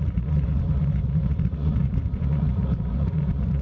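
Steady low wind and road rumble on a bicycle-mounted camera riding along a paved country road.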